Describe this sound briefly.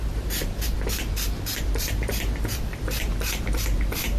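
Pump-mist bottle of leave-in hair spray spritzed onto hair again and again.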